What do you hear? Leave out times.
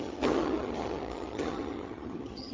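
Squash ball knocks as a rally starts: the ball is struck by a racket and hits the court walls.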